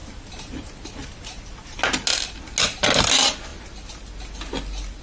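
Small metal clock-movement parts clinking and rattling against each other and the workbench in a short cluster of sharp clicks a couple of seconds in, as a screw is taken out of a lantern clock movement and set down.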